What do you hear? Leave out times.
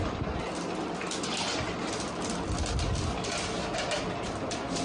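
Charcoal burning in an angithi brazier, crackling with irregular sharp clicks.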